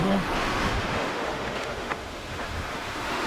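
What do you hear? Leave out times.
Small waves breaking and washing up over a pebble beach, a steady surf hiss.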